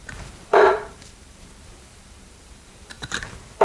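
Two Loxley Steve Hine 23.5-gram tungsten steel-tip darts thudding into a bristle dartboard, one about a second in and one near the end. A couple of faint clicks come just before the second.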